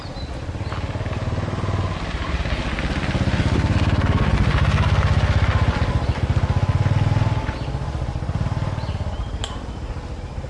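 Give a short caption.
A motor vehicle's engine passing by.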